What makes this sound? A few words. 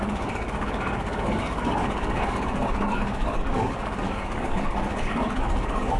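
tractor engine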